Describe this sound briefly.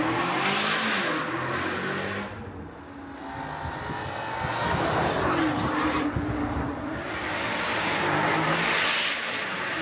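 Range Rover Sport SV's twin-turbo V8 accelerating hard past in several loud flybys through a Quicksilver aftermarket exhaust, its valves held open through the whole rev range. The engine note climbs in pitch on each pull, echoing off the walls of an underpass.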